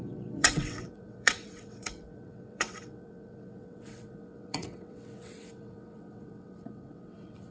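A metal spoon and knife clinking and scraping against a stainless steel mixing bowl while stirring dry flour and baking powder. There are several sharp clicks a second or two apart, a few with a brief scratchy rustle after them.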